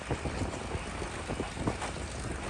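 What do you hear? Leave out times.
Passenger train running, its carriage wheels clattering over the rail joints in a steady clickety-clack, as it crosses a railway bridge.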